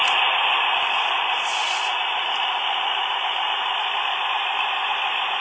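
Steady, even hiss like static, with a faint click under half a second in.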